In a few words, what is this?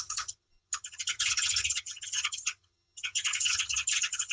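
keyboard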